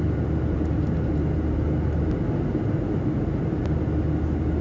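Airliner cabin noise: the steady rumble and hum of the engines and airflow heard from a passenger seat.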